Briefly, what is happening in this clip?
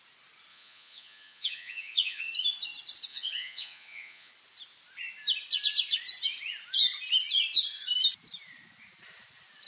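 Songbirds singing outdoors in several bursts of quick, varied chirping phrases, with quieter gaps in between.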